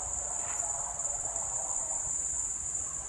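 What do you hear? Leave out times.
Steady chorus of insects in tropical forest, a continuous high-pitched drone in two unbroken tones.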